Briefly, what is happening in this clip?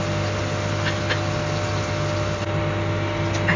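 Sweet potato chunks deep-frying in a stainless steel pot of oil, a steady sizzle over a low, even hum.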